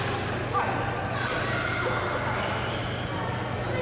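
Racket strikes on a shuttlecock in a badminton rally, the loudest a sharp crack about three quarters of a second in, echoing in a large hall. Voices follow for the rest of the moment.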